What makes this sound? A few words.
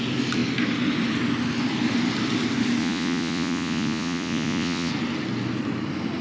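boat engine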